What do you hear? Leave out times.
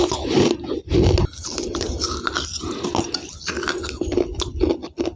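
Close-miked crunching and chewing of pieces of a soaked terracotta clay piggy bank (gullak), with dense crisp crackles as the clay is bitten and ground.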